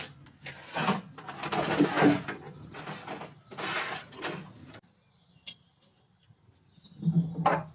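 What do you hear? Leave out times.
Hand tools knocking, clicking and clinking against a small wooden cabinet as it is worked on.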